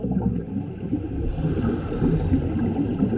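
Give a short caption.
Muffled, deep rushing and gurgling of water around a submerged camera.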